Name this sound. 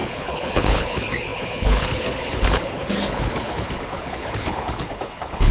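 sound effects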